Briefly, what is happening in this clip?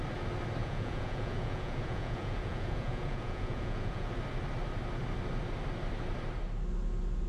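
Steady machinery noise on a ferry's open deck: the ship's engines and ventilation running with a constant hum and a low rumble.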